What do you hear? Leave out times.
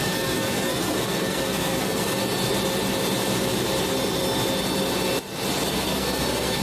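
Steady aircraft engine noise.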